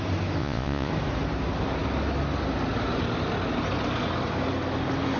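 Red double-decker city bus engine running with a steady low hum as the bus moves along the street, over general road traffic noise.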